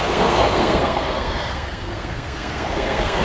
雙口, Lieyu Township - Sound of the waves
Sound of the waves
Zoom H2n MS+XY
4 November 2014, ~10:00